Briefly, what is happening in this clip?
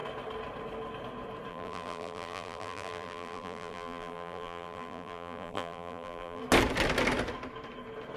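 Electric pallet jack running with a steady whine as it rolls over a hard floor.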